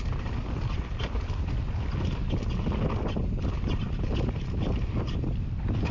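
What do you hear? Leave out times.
Wind rushing over an action camera's microphone while a mountain bike descends a dirt trail at speed, with frequent clicks and rattles from the bike going over rough ground.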